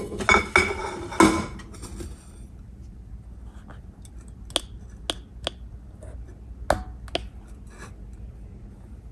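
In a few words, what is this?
dishes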